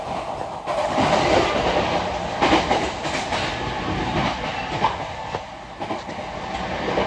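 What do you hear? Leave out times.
JR East E231-series electric commuter train running at speed, heard from inside the passenger car.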